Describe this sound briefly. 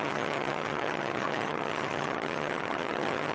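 Steady wind noise on the microphone over a motorboat running at towing speed, with water rushing past the hull and wake.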